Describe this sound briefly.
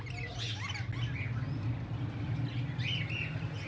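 Many caged birds, parrots among them, chirping and squawking in short, scattered calls over a steady low hum.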